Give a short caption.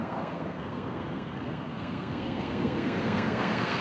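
Boeing C-17 Globemaster III's four turbofan engines running at power: a dense rush with a faint high whine, swelling steadily louder.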